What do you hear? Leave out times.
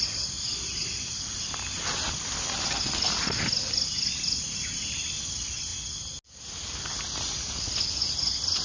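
Insects calling steadily.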